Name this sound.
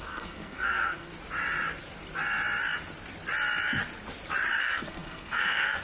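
crow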